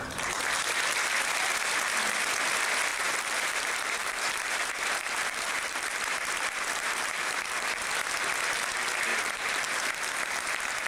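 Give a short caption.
A hall full of people applauding.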